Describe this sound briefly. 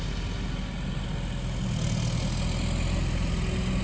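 Diesel engine of a Doosan wheeled excavator running steadily and loudly while it works a pile of soil.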